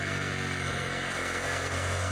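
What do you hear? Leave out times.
Triumph Speed Twin parallel-twin engine running through its exhaust. The pitch rises and falls repeatedly, with several sudden changes in level, as the throttle is opened and closed.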